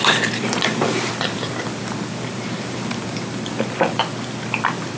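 Plastic water bottle cap twisted open with a sharp click, followed by a few faint crackles; about four seconds in, a few short clicks and gulps as water is drunk from the bottle.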